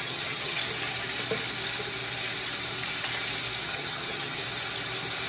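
Kitchen tap running steadily, cold water splashing over a hand being rinsed under it.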